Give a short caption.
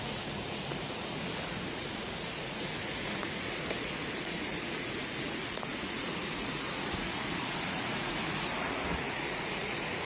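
Steady outdoor rushing noise, like running water, with a continuous high-pitched drone over it and a few light clicks scattered through.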